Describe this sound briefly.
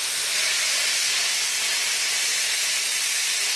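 Plasma cutter's arc cutting through 5 mm steel plate on a 110-volt supply at 35 amps.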